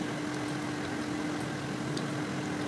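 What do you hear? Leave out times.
Steady low mechanical hum, like a motor or appliance running, holding one constant tone.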